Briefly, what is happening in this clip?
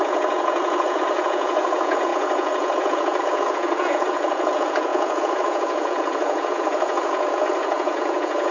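Tractor diesel engine running at a steady speed.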